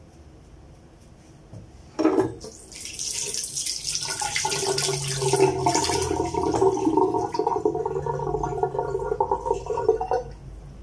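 Water from a tap running into a sink. A knock comes about one and a half seconds in, then the water runs steadily with a held ringing tone in it and stops near the end.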